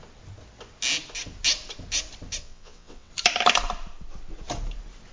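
Short clicks and knocks of hands and metal working a power steering suction hose loose at its fitting, with a louder scraping burst about three and a half seconds in.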